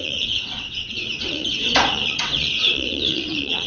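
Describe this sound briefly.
A flock of two-week-old baladi (native Egyptian) chicks peeping continuously, many high chirps overlapping.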